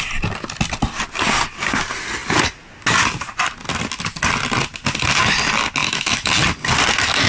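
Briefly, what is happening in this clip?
Clear plastic packaging crinkling and rustling as a diecast model airliner is pulled from its box tray and unwrapped.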